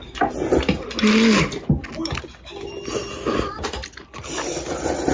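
Noodles being slurped and chewed, with a loud slurp about one and a half seconds in, and chopsticks clicking now and then against bowls.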